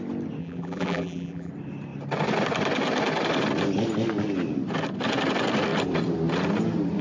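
Knife blade sawing a notch into a tulip poplar hand-drill fireboard: a rapid rasping of short strokes, in two spells, the first starting a little over two seconds in and the second about five seconds in.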